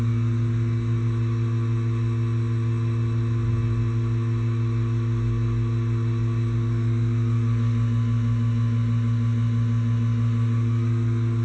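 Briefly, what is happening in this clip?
Vacuum pump motor running steadily with a deep hum as it pulls the chamber down toward a high vacuum.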